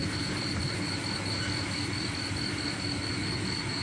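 Steady rain falling, with a night insect chorus trilling in a fast, even, high-pitched pulse over it.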